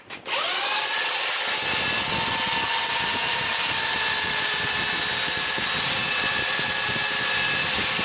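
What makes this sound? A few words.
power tool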